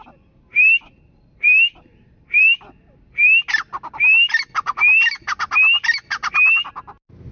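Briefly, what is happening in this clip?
Grey francolin calling.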